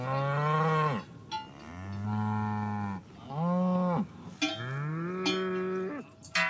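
Cows mooing, four long moos one after another, some overlapping. Near the end the large cowbells the herd wears for the alp descent ring.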